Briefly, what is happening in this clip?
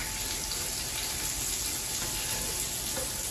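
Butter melting and sizzling on a hot electric griddle.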